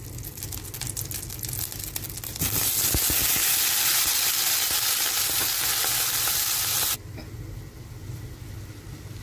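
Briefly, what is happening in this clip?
Butter sizzling in a stainless steel pan with paneer cubes.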